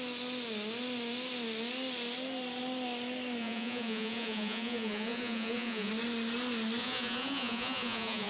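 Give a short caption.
Modified pulling tractor engine at full throttle under load, its pitch wavering up and down as it drags the sled.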